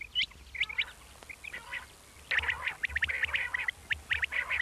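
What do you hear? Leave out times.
Male quail calling.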